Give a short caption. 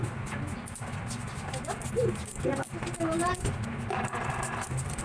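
Coins being handled and counted by hand: scattered light clicks and clinks of metal coins against each other and the table.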